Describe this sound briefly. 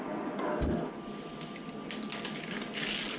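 Thin window tint film being peeled off its liner and handled by hand.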